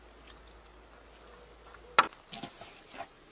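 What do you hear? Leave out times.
Kitchen knife slicing a lemon on a wooden cutting board.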